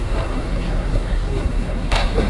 Aly., Ln., Sec., Heping E. Rd., Da’an Dist. - Walking in a small alley
Walking through the market, Walking in a small alley
Taipei City, Taiwan, July 2015